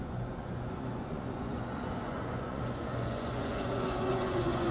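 Chain-driven electric motorcycle with a 3000 W QS Motor 138 mid-drive motor riding up and passing close by. Its whine grows louder near the end and falls in pitch as it goes past, over rising chain and tyre noise.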